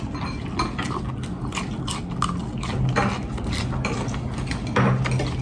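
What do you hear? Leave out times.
A person chewing and eating close to the microphone, with many irregular sharp mouth clicks and light clinks of tableware. The food in the mouth is a green leaf vegetable.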